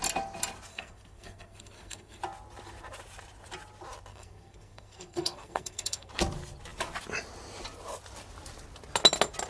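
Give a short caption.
Socket ratchet clicking, with metal clinks and knocks of tools and brake parts as the front brake caliper carrier bolts are undone.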